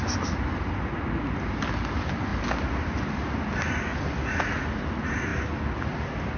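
A crow cawing three times in quick succession, over a steady low rumble.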